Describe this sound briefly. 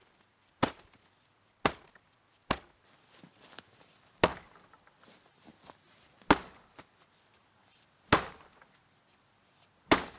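A 700 g Rinaldi Calabria axe chopping a notch into a felled log, about twenty sharp single blows into the wood.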